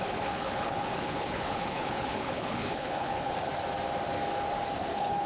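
Room tone: a steady hiss with a faint steady hum, and light faint ticking in the second half.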